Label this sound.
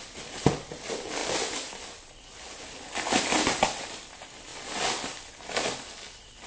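plastic wrapping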